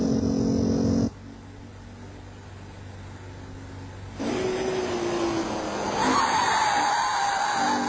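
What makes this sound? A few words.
car engine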